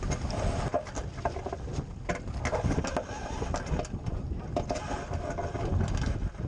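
Wind buffeting the microphone on a 49er skiff as it tacks, with many sharp knocks and rattles from the crew crossing the deck and from the rigging.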